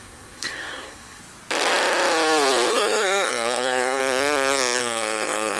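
Lips buzzing as air held in puffed-out cheeks is blown out slowly through a small opening in the centre of the lips: one long, loud buzzing tone that starts about two seconds in, its pitch sinking slightly and wavering. This is the first step of circular breathing practice for the didgeridoo, in which the sound should come out long.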